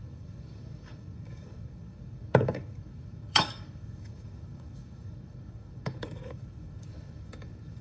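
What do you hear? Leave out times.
Clinks and taps of a glass clip-top coffee jar and a metal espresso portafilter being handled while ground coffee goes into the portafilter basket.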